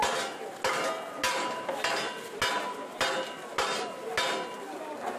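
Metal being struck in a steady rhythm, about three blows every two seconds, each blow ringing.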